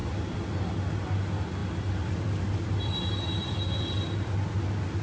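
Steady low engine rumble, with a brief high-pitched two-note tone a little past two and a half seconds in.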